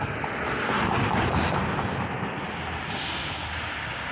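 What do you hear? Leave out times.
City street traffic driving past: a bus and cars going by.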